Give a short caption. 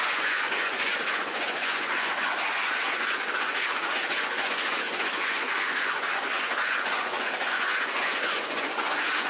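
Nickel Plate Road 765, a 2-8-4 Berkshire steam locomotive, working its train at speed, heard from a few cars back: a steady rush of exhaust and rolling wheels with rail clatter.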